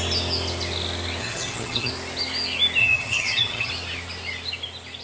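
Small birds chirping and twittering over a steady low hum, the whole fading out gradually to near silence.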